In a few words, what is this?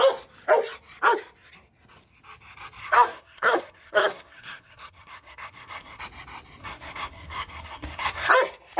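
dog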